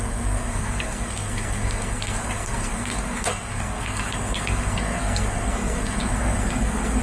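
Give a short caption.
Egg rolls deep-frying in hot oil.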